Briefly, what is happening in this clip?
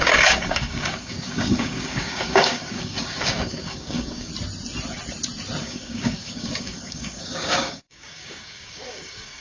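Wooden knocks and clacks as sticks of firewood and split bamboo are handled and pushed into the firebox of a clay wood-burning stove.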